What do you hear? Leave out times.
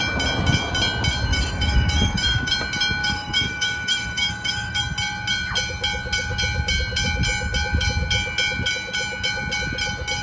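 Railway level-crossing warning bells ringing fast and continuously as the flashing lights come on, signalling an approaching train.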